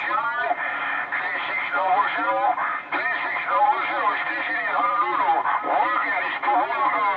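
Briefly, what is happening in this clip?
Single-sideband voice traffic from an HR2510 ten-meter radio tuned to 27.385 MHz (CB channel 38): distant stations talking over the speaker, the words not clear enough to follow.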